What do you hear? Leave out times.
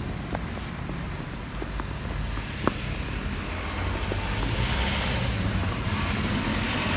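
Car traffic on a snow-covered street: a steady low engine rumble.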